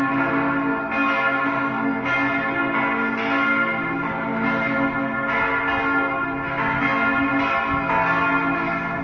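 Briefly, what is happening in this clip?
Church bells of Matthias Church pealing.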